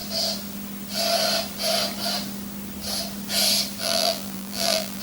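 Mortein aerosol insect spray hissing in short bursts, heard faintly from outdoors, often about two bursts half a second in uneven runs. A faint steady hum runs underneath.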